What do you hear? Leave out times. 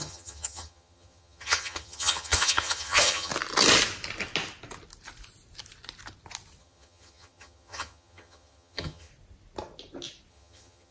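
Plastic piping bag crinkling and crackling as it is handled and squeezed.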